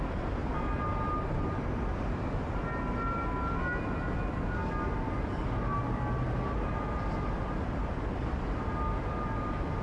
wind in cathedral tower, Torun Poland
wind in the cathedral tower
7 April 2011, 14:36